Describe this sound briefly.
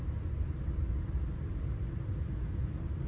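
Steady low rumble inside the passenger cabin of a Boeing 787-9 airliner on the ground with its engines running, with a faint even hum over it.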